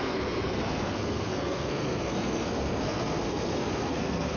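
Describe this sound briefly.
Floodwater pouring over a concrete spillway wall and churning into rapids below: a steady, loud rush of water.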